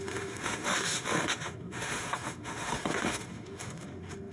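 Plastic bubble wrap crinkling and rustling as it is pulled off an electric guitar's headstock, in a handful of crackly rustles, the loudest about three seconds in.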